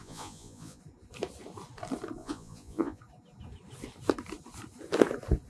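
Plastic bag of coffee beans being handled: crinkling and rustling with scattered small clicks, and a louder knock about four and a half seconds in.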